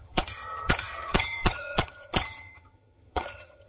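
KelTec CP33 .22 LR pistol firing a fast string of six shots in about two seconds, each shot followed by the ring of a steel plate being hit. A shot timer's beep is just ending as the string begins, and one more ringing clang comes about a second after the last shot.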